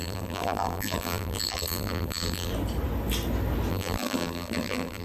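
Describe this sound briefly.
Metal spoons and chopsticks clinking and scraping against a frying pan and bowls as people serve themselves and eat.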